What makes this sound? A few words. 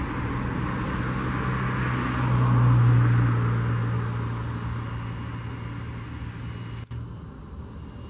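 jet airliner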